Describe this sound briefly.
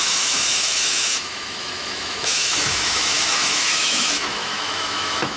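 Multi-station automatic tapping machine with rotary indexing table running through its cycle.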